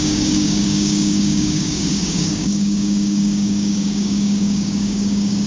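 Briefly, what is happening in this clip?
Compressed air hissing from a gravity-feed paint spray gun as it lays silver paint onto a body panel, over a steady low hum from the paint booth's ventilation fans.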